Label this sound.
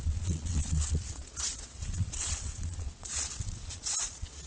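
footsteps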